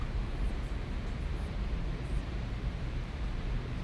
Sao Paulo, balcony 12th floor of Blue Tree Towers hotel near Av. Paulista
- Bela Vista, São Paulo, Brazil